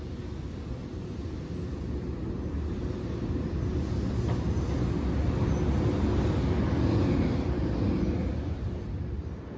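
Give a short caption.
A JR Freight EH500 electric locomotive running along the platform track.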